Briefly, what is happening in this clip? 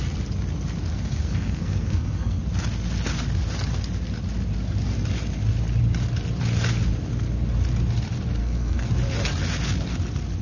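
Thin plastic bag crinkling and rustling now and then as small fish are handled and put into it, over a steady low rumble.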